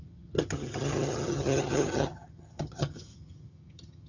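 A mail package being handled and worked open: a scraping rub lasting about two seconds, set off by a sharp knock, then two light knocks.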